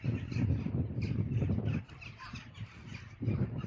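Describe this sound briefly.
Crows cawing.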